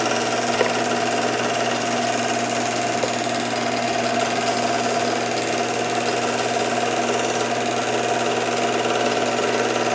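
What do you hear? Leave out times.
Film projector running steadily, a constant mechanical whir with a low hum and a few faint clicks.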